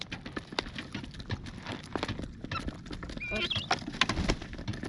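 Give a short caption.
Several chickens pecking at a pile of dried black soldier fly larvae: a rapid, irregular patter of beak taps.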